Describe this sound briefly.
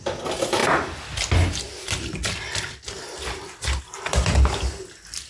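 A utensil stirring chopped raw white cabbage, carrot and leek in a stainless steel pot with a little broth: irregular rustling of wet leaves, with a few knocks against the pot.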